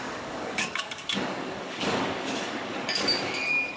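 Metal clinks and taps from a spoked motorcycle wheel being trued by hand on a truing stand, with a cluster of sharp clicks about half a second in and a short high metallic ring near the end, over steady workshop noise.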